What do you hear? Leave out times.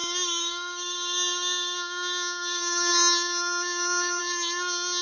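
A bee buzzing in one steady drone that wavers slightly in pitch.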